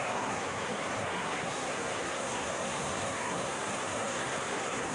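Small mountain stream cascading over rocks: a steady rushing of water.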